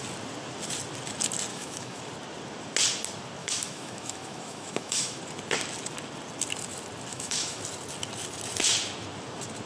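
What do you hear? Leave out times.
Garlic cloves being broken from the bulb and peeled by hand on a wooden board: irregular sharp cracks and clicks with papery skin crackle, at uneven intervals.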